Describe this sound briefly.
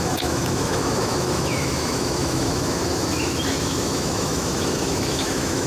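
Steady, faint high-pitched insect drone.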